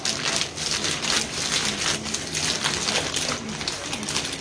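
Plastic mailer bag rustling and crinkling as hands pull and tear it open, a run of quick irregular crackles with one sharper crackle near the end.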